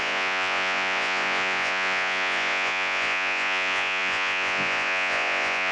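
Large stadium crowd applauding steadily, a dense, loud wash of clapping from the stands.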